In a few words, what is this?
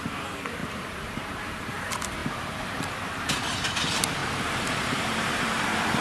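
car traffic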